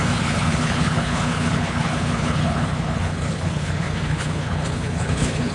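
An engine running steadily with a low, even hum.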